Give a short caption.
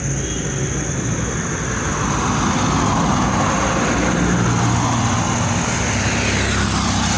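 Road noise with a car passing close by.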